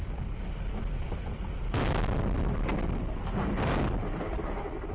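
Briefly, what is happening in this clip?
Heavy truck's cab in rain: a loud, steady rumble of engine and wet road.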